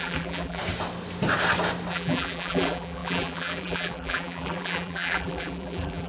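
Felt-tip marker drawing on paper: a quick, irregular run of scratchy strokes that eases off about five and a half seconds in, over a faint steady hum.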